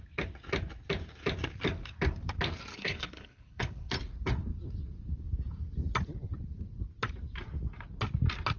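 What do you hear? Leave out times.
Hammer knocking on an old wooden board: irregular sharp taps and knocks of metal on wood, some with a faint metallic click, over a low steady rumble.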